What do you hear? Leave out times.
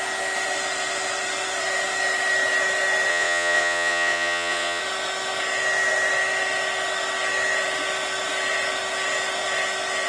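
Small handheld craft heat gun running steadily, a constant blowing with a fixed whine.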